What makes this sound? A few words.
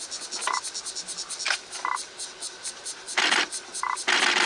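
insects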